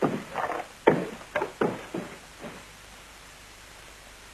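Footsteps on a wooden floor, about two steps a second, growing fainter and stopping after about two and a half seconds.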